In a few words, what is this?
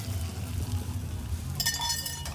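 egg frying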